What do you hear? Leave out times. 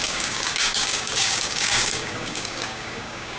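Trading-card box and pack being handled.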